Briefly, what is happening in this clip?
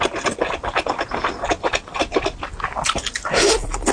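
Close-miked chewing of oden, soft fish cakes and kelp bitten off bamboo skewers, with many wet mouth clicks and smacks coming in louder spells.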